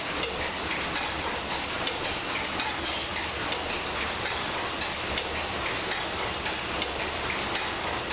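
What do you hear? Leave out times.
The paddle steamer Stadt Luzern's steam engine running steadily, its cranks and connecting rods turning, heard close up in the engine room.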